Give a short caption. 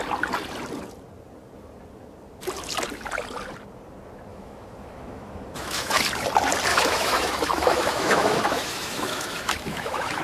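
Water splashing and washing in three bursts that start and stop abruptly.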